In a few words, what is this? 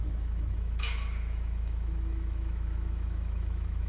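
car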